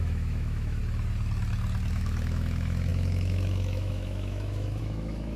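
Small pickup truck's engine running steadily as the truck pulls away at low speed, growing fainter near the end as it moves off.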